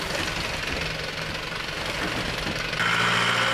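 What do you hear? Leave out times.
Holden Rodeo TF ute's engine working under load on a rutted dirt hill climb.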